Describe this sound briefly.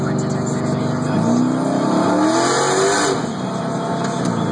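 Twin-turbocharged Mustang engine with 12:1 compression, heard from inside the cabin, pulling hard under acceleration. Its note climbs in pitch and a loud rushing hiss builds over it.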